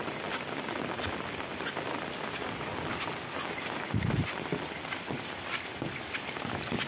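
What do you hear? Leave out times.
Heavy rain falling steadily.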